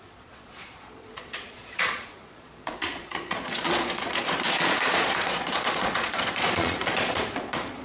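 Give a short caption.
Hands working at the plastic dash and centre console of a Honda Goldwing 1500 SE motorcycle: a clatter of clicks, rattles and scraping.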